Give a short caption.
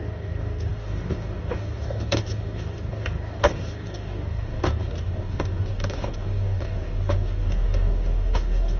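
Thin metal pick chipping and prying small shards of laser-loosened back glass off an iPhone 11 frame: irregular sharp clicks and ticks of glass breaking and scraping.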